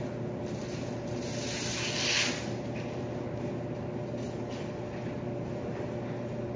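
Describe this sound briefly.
Steady electrical hum of laundry machines running, holding a few fixed tones.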